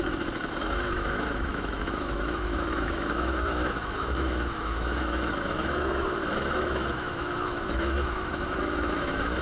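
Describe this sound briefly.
Kawasaki KDX 220 single-cylinder two-stroke dirt bike engine running under way at a fairly steady speed.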